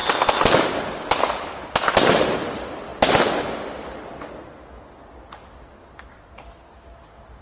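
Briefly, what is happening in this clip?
Aerial fireworks display: a rapid run of sharp bangs from shells bursting.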